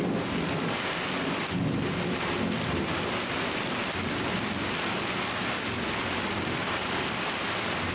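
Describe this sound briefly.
Heavy rain falling steadily through a thunderstorm.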